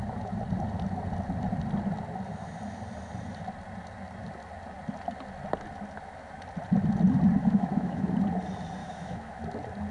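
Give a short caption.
Underwater sound heard through a wrist-mounted sports camera's waterproof housing: a muffled low rumble of water moving past the camera.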